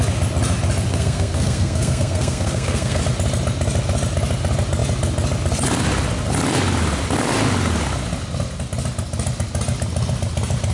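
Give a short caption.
Harley-Davidson Night Train's 1450 cc Twin Cam V-twin engine idling steadily.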